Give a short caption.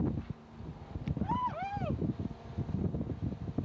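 Wind rushing over a camcorder microphone on a fast-running motor cruiser, over the steady drone of its twin Volvo Penta 4.3-litre V6 petrol engines at speed.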